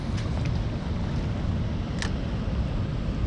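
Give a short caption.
Steady wind buffeting on the microphone.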